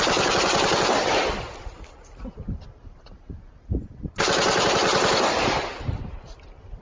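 AK-pattern rifle firing two long bursts of rapid automatic fire, one at the start and one about four seconds in, each trailing off into echoes.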